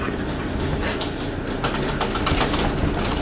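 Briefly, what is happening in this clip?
A standard poodle and a husky play-wrestling: scuffling with many irregular light clicks and taps.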